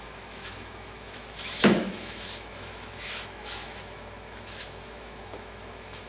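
Cardboard shoebox and lid being handled: one sharp knock about two seconds in, then a few faint scrapes and rustles.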